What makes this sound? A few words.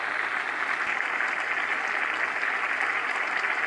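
boiling broth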